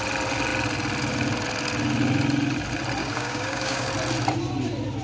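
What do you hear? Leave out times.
Industrial pico machine stitching a picot edge along fabric at speed, a steady rapid whirr of needles and loopers.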